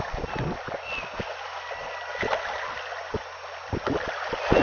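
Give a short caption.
Shallow river water rushing and splashing over a gravel riffle where salmon are swimming.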